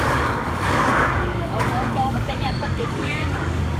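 Busy street ambience: passing road traffic, swelling twice in the first second and a half, over a steady low rumble, with people talking in the background.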